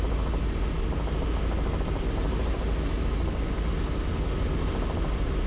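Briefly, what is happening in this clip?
Helicopter in flight, its rotor and engine running with a loud, steady noise that is heaviest in the low end.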